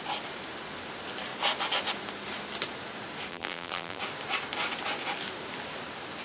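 Soft black charcoal pencil scratching faintly across paint-coated paper, in several short runs of quick strokes.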